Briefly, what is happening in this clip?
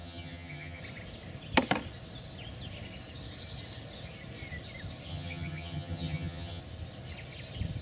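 Outdoor riverside ambience.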